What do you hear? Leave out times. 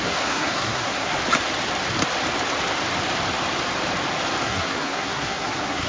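Heavy rain beating on a car's windshield and roof, heard from inside the car as a steady, dense rush.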